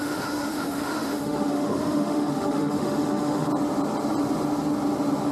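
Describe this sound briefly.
Bench belt sander running as a metal bracket is ground against the belt.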